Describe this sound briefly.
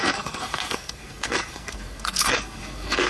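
Someone chewing Chick-fil-A waffle-cut potato chips.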